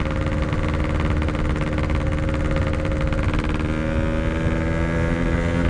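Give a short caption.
Yamaha RX-King's single-cylinder two-stroke engine running under way through a Standart Belek Packing Power aftermarket exhaust, its pitch slowly climbing.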